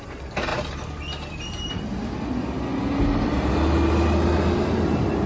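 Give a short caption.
Peterbilt 320 automated side-loader garbage truck running on compressed natural gas, its engine rumbling steadily while the hydraulic arm lifts and dumps trash carts.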